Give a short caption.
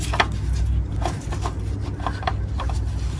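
A new oil filter being screwed on by a gloved hand: small clicks, taps and rubbing, over a steady low hum.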